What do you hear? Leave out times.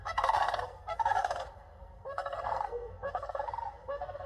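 Eastern wild turkeys calling.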